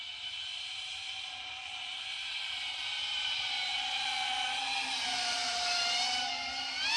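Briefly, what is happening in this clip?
Electric motors and propellers of a home-built VTOL RC plane in flight: a high whine whose pitch wavers up and down with the throttle.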